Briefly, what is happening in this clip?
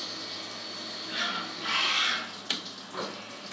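Haas Minimill CNC milling machine changing tools.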